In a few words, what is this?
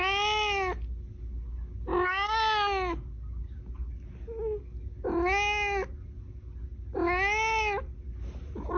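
cat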